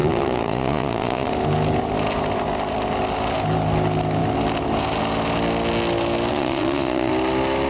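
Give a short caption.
Ducati 848 Evo's L-twin engine under hard acceleration on a track, heard from the bike itself.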